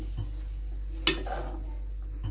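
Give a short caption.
Metal spoon stirring duck curry in its gravy in an aluminium pot, scraping and clinking against the pot.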